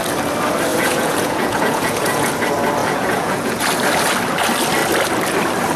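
Pool water splashing steadily from a swimmer's freestyle arm strokes and kicks as he swims up to the wall, with the water churning close to the microphone.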